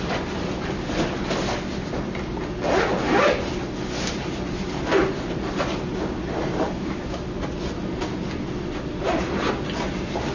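Housecleaning handling sounds: short rubbing and rustling strokes, as of things being moved and wiped, with a sharp light knock about four and a half seconds in, over a faint steady hum.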